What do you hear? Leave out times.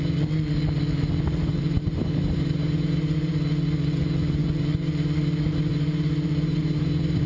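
Quadcopter's electric motors and propellers buzzing steadily, heard from the camera on board, close to the motors.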